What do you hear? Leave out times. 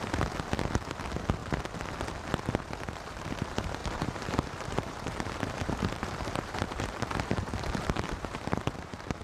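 Heavy rain falling steadily.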